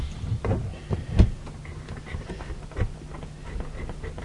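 Handling knocks and light rapid clicks as the aerial's coax plug is fitted and screwed onto the CB radio's antenna socket, with a faint steady hum underneath.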